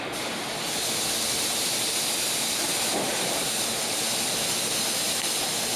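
Nishitetsu 3000 series electric train standing at a platform, giving off a steady hiss that grows louder about half a second in, with a single click near the end. The sound cuts off suddenly just before the end.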